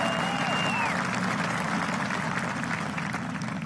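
Audience applauding, with a few cheering shouts in the first second, easing slightly near the end.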